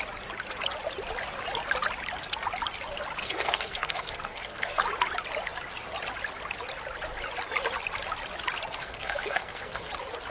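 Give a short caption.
A colony of white-eyes (pleci) calling together: a continuous, dense chatter of overlapping short chirps and twitters.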